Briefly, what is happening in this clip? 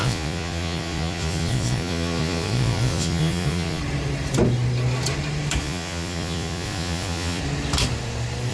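Hydraulic wheel-lift of a 2011 Ford F-450 tow truck being worked from its control levers: a steady pump drone that shifts in pitch as the lift moves.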